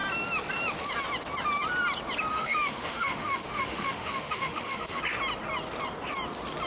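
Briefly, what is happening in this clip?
A flock of house sparrows chirping.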